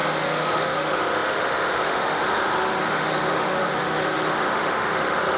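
Powerhorse gas pressure washer's 212cc overhead-valve Honda-clone engine running at a steady speed.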